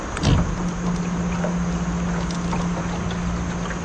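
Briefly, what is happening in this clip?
Boat's electric trolling motor.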